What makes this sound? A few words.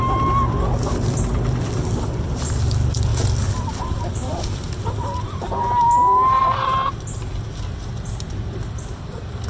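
chicken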